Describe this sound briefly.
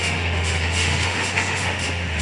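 Komatsu D31PX crawler bulldozer working: its diesel engine runs steadily, with a continual clanking from the steel tracks.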